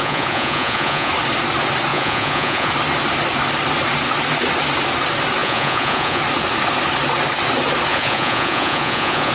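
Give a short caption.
Shallow rocky stream trickling steadily over stones, with a few short splashes of water as a person wades and moves in it.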